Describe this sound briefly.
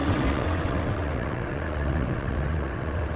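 Diesel engine of a Shantui crawler bulldozer running steadily while it pushes soil.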